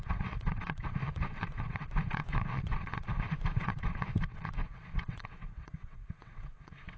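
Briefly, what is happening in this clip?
Loud rumbling, rattling handling noise from a hand-carried camera moving across the plaza.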